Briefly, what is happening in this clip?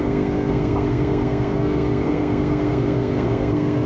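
Steady mechanical hum with several held tones and a low rumble, at an even level throughout, with a couple of faint ticks.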